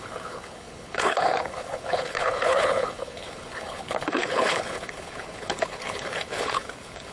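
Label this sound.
rustling brush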